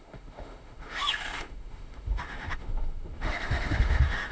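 Fishing reel during a cast and retrieve: a short whine that rises and falls about a second in as line spools out, then a steady whirring from the reel being cranked, over low rumbling from handling.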